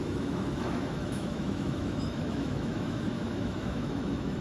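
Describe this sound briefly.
Steady mechanical roar with a low hum underneath, the running machinery of a commercial restaurant kitchen.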